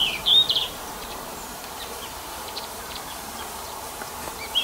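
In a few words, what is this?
bird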